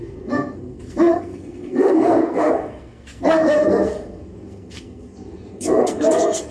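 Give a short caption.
Large kennelled dogs, bully kuttas, barking behind the bars: deep barks in about five bouts, some single and some in quick runs. A fast run of small clicks comes just before the first bark.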